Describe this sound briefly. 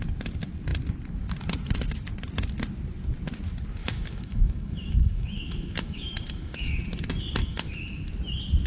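Wood campfire crackling and popping throughout.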